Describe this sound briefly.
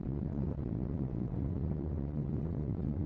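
Jet airliner at takeoff thrust, heard from inside the passenger cabin: a loud, steady low rumble of engines and runway roll that carries on unbroken through the takeoff run and lift-off.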